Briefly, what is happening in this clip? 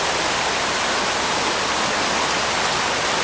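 Shallow river rushing over rocks in small rapids: a steady, unbroken rush of water.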